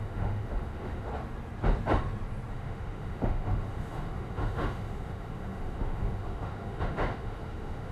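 JR East E235 series 1000 electric train running, heard from inside the Green car: a steady low rumble with sharp knocks from the wheels on the track every second or so, the loudest about one and a half seconds in.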